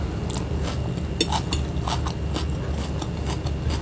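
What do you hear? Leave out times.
Close-miked eating: chewing of chow mein noodles with raw onion and cabbage, with scattered sharp clicks.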